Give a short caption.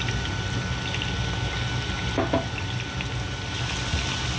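Chopped green peppers sizzling in hot oil in a non-stick pot, stirred with a wooden spoon, with a few light knocks of the spoon against the pot.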